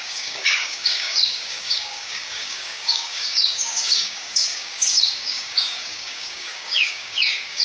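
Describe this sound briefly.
Birds chirping.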